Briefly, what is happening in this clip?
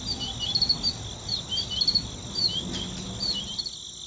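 Birds chirping over a steady high trill.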